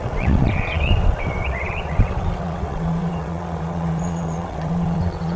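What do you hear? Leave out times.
Steady low noise of a distant Boeing C-17 Globemaster III's jet engines as it rolls along the runway.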